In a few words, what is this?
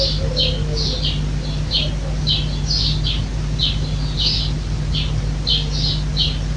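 bird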